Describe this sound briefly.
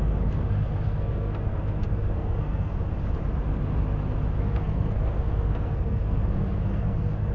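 Cab interior of a Volvo FH truck on the move.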